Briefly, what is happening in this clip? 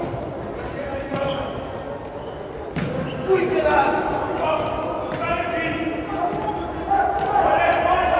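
Futsal players shouting to each other in an echoing sports hall, with occasional sharp thuds of the ball being kicked on the indoor court.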